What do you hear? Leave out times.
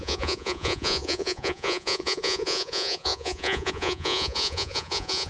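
Dwarf hamster chewing a green leaf close to the microphone: a fast, dense run of crisp crunching clicks.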